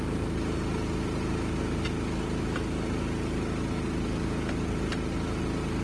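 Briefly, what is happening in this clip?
An engine idling steadily, with a few faint taps of a tire iron on a steel wheel rim.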